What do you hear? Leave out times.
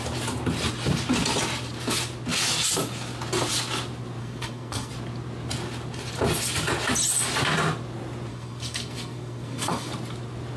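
A large cardboard shipping box being unpacked by hand: flaps pulled open and folded back, and paramotor parts lifted out and set down, giving irregular rustles, scrapes and knocks of cardboard and packing. A steady low hum runs underneath.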